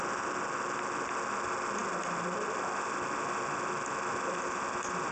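A few light clicks and taps from the metal parts of a scale-model drill press being handled, over a faint steady hum and hiss.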